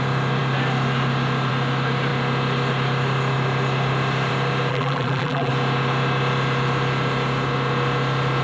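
Steady drone of running aircraft turbine machinery: a strong low hum with a whine of several steady higher tones, holding even throughout with no change in pitch or level.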